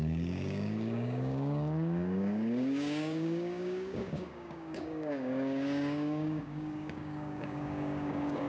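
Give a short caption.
Supercar engines accelerating hard away, pitch climbing through the gears with a sudden drop at each upshift.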